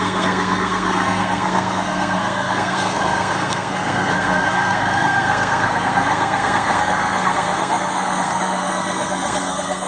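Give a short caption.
A vehicle engine idling steadily, a constant low hum under an even rushing noise.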